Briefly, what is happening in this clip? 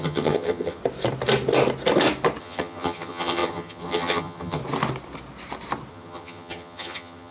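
Handling sounds from a plastic toy popcorn maker and its dry popcorn kernels.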